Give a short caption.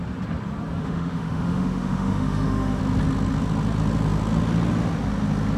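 Diesel engine of a JCB 3DX backhoe loader running as the machine moves.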